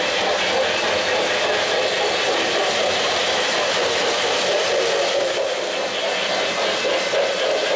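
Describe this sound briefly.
Model freight cars rolling along three-rail O-gauge track, a steady rolling rumble of metal wheels on metal rails.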